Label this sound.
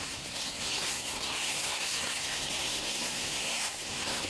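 plastic packaging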